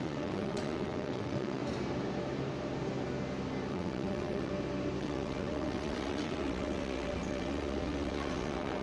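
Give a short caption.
Caterpillar 315D excavator's diesel engine running steadily under load in an enclosed hall.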